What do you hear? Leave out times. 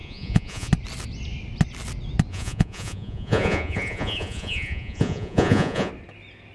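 Birds chirping in bursts of quick repeated notes, several times over, with scattered sharp clicks and taps of small pieces being handled and set down.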